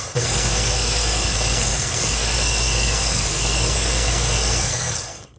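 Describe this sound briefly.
Ninja press-top blender's motor running at full speed, blending a thick oat and banana batter.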